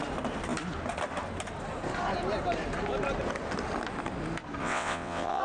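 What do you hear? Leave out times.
Skateboards on tiled pavement: wheels rolling, tails popping and boards landing and clattering during flatground tricks, as a series of sharp clacks all through, with onlookers talking and shouting over them.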